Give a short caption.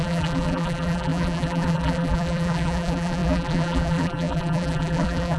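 Steady low hum and rush of a running kitchen range hood fan.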